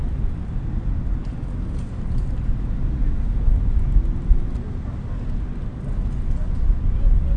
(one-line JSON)
{"title": "Binckhorst, Laak, The Netherlands - field recording workshop", "date": "2012-05-21 12:30:00", "description": "recording cars sounds and the sounds near the fence.", "latitude": "52.07", "longitude": "4.33", "altitude": "1", "timezone": "Europe/Amsterdam"}